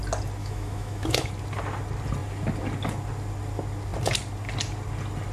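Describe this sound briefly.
Pot of water simmering with sliced potatoes and carrots in it: scattered small pops and clicks, about half a dozen, over a steady low hum.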